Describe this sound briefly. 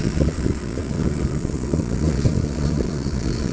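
Jet airliners' turbofan engines heard close by on takeoff and approach.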